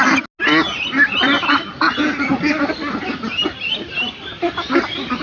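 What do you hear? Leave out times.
A large flock of domestic ducks quacking together in a dense, continuous chorus.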